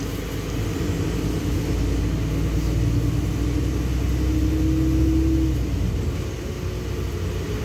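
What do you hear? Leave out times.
Ride inside a LiAZ-6213 articulated city bus under way: the low rumble of the bus's engine and road noise, with a faint whine that rises and falls in pitch several times as the bus speeds up and slows.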